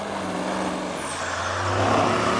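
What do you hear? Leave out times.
Lifted pickup truck's engine revving as the truck ploughs on big tyres through deep, slushy snow.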